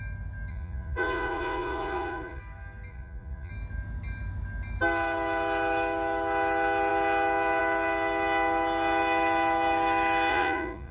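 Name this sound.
train horn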